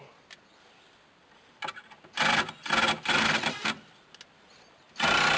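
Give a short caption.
Power drill driving screws into wooden framing: a few short trigger bursts.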